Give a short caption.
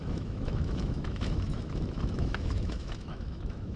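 Downhill mountain bike riding a dirt forest trail, heard from a camera on the rider: wind buffeting the microphone and tyres rolling over dirt, with sharp clicks and rattles from the bike over bumps.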